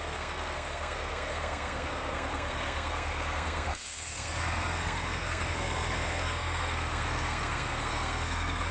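Volvo FM420 truck's diesel engine idling, a steady low rumble with a hiss over it. The sound breaks off briefly about four seconds in and comes back slightly louder.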